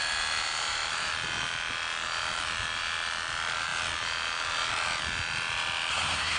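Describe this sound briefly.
Corded electric dog clipper with a 7 mm guard comb buzzing steadily as it shaves a small dog's coat short.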